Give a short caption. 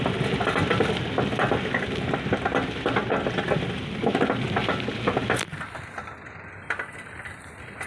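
Bicycle ridden over a rough dirt path: an irregular rattle and crackle of the bike and its tyres over the ground.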